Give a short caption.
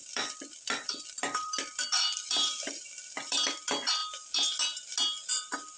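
A spatula stirring and scraping garlic cloves and shallots around a stainless steel pan.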